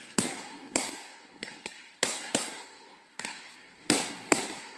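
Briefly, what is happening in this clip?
Fireworks going off.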